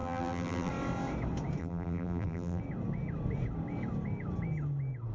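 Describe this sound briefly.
Nissan 350Z rally car's V6 engine heard from inside the cabin, pulling hard with the pitch stepping at gear changes.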